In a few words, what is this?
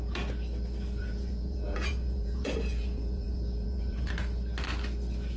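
kitchen utensils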